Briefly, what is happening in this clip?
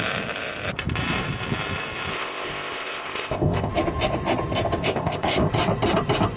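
Arc welding.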